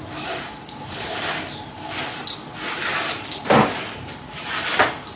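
A cat playing with a feather wand toy: soft scuffs and rustles of paws and feathers, with one sharp knock a little under three and a half seconds in and a smaller one about a second later.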